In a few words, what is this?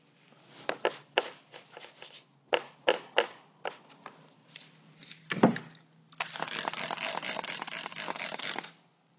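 spray can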